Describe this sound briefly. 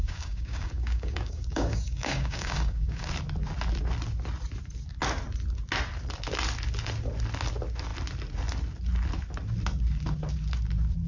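Dip-dyed Magking gym chalk blocks crushed and crumbled by hand: irregular sharp crunches and snaps over a soft, dry crumbling of chalk chunks and powder. The chalk is air-dried and crunchy yet soft.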